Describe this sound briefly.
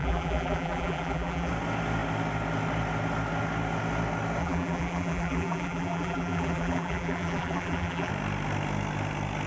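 Fiat 480 tractor's three-cylinder diesel engine running steadily under load, driving a wheat thresher through its PTO shaft.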